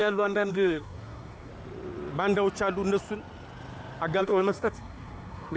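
A man speaking in short spells, with the steady noise of street traffic in the gaps between his phrases.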